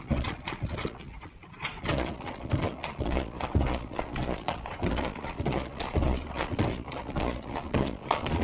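A stack of paper envelopes sealed by hand in quick succession: a rapid run of paper flicks and soft slaps against the tabletop as each flap is pressed shut. There is a brief pause about one and a half seconds in.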